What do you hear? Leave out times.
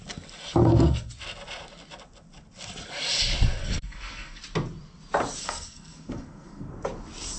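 Workshop handling noises as a rubber fuel-line hose and fittings are worked on a car.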